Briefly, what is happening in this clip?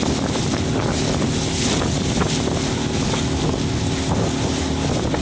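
Wind buffeting the microphone on a small boat on open river water, over a steady low hum.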